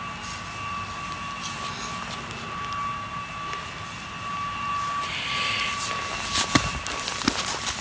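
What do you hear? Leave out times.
A car passing on the street.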